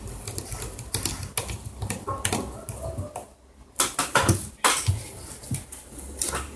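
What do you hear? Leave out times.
Irregular small clicks and taps of a small screwdriver and plastic phone parts being handled as a smartphone is taken apart.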